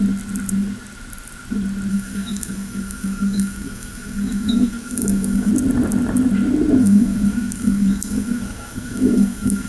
Latvia, Naujene, watchrower's grounding cable
contact microphones on watchtower's grounding cable...some hum, some wind and radio (again)
13 October 2012, 15:10